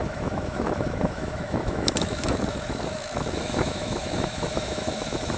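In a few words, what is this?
bicycle wind noise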